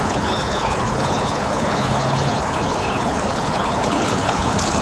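Steady hiss of rain falling on the sea and shore, with a few faint, short high bird chirps over it.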